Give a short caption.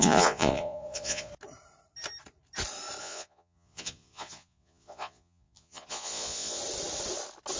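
Metal hand tools clinking, knocking and scraping against engine parts, with scattered stops and starts.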